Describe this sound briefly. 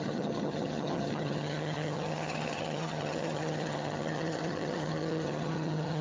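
Kubota DC-105X rice combine harvester running close by: a steady engine hum under a constant mechanical rush from its cutting and threshing machinery.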